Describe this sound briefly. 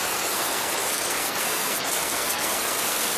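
Steady rain: an even, unbroken hiss of falling rain with a few faint drop ticks.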